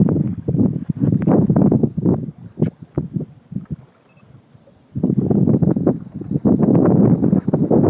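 Wind buffeting the phone's microphone in uneven gusts, with a short lull a little past the middle.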